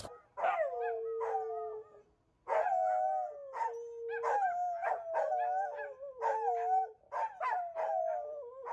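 Two Australian Shepherds howling together: a string of loud howls, each starting high and sliding down to a held, wavering note, one dog pitched a little above the other, breaking off and starting again about once a second.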